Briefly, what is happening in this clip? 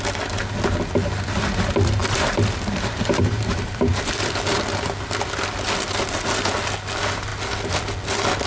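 A plastic packet crinkling and rustling as sugar is poured from it into a plastic funnel, with the grains running through and a few sharp knocks from handling.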